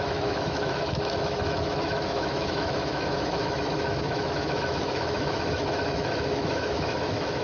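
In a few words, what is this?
truck engine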